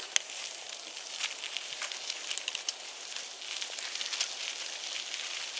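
Mountain bike tyres rolling over a dry, burnt dirt trail strewn with pine needles and palmetto debris: a steady crackling crunch with scattered sharp clicks and ticks. It starts suddenly about a third of half a second in, with one loud click soon after.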